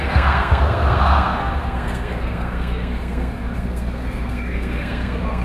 Ministry of the Interior, Taipei City - Nonviolent occupation
Nonviolent occupation, Zoom H4n+ Soundman OKM II
18 August 2013, 22:28